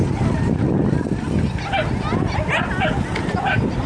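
A small dog yipping several times in quick succession during the second half while running an agility course, over a steady low background noise.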